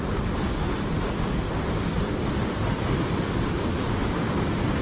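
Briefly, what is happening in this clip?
Steady roar of a waterfall, slowly growing louder.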